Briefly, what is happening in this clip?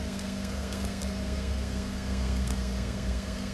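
Steady low electrical hum with a low rumble under it, and faint scattered clicks of a computer mouse.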